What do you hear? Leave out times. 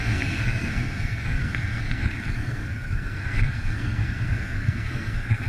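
Wind buffeting the camera's microphone in gusts, over the steady hiss and scrape of skis sliding across wind-packed snow.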